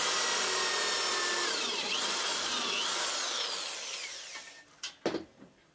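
Corded electric drill boring a screw hole in a plywood sled. The motor whine dips and rises in pitch as it works through, then winds down about four seconds in, followed by a few sharp knocks.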